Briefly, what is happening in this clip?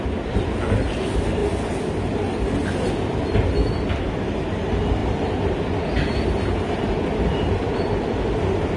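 Subway train running, heard from inside the car: a steady loud rumble of wheels on rails.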